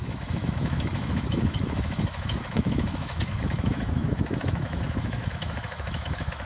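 Strong wind buffeting the microphone: an uneven, gusty low rumble that starts just after the beginning.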